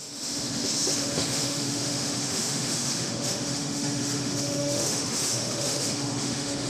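Steady indoor grocery-store background noise: an even hiss with a faint, on-and-off hum, dipping briefly at the start.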